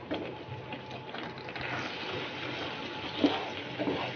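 Spatula stirring and scraping a thick, moist mixture of chhana and sugar in a non-stick frying pan as it cooks down for kalakand, with a few light knocks of the spatula against the pan, the loudest about three and a half seconds in.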